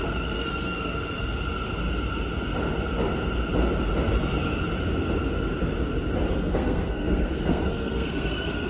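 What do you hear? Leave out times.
New York City subway Z train pulling out of the station past the platform: a heavy rumble under a steady high whine, with a few sharp clacks of wheels over the rail joints, fading as the train runs off down the tunnel.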